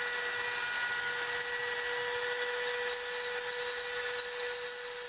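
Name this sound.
CNC router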